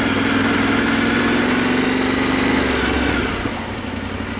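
Yamaha Ténéré 700's parallel-twin engine running at a steady low throttle under way on a dirt track, with rumbling tyre and road noise beneath it. About three and a half seconds in the throttle is eased off, and the engine note falls away and gets quieter.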